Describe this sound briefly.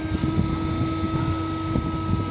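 Hydraulic scraper running: a steady machine hum over an irregular low rumble and knocks.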